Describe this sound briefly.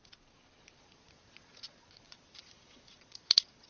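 Plastic parts of a Transformers Energon Devastator combiner toy being worked by hand.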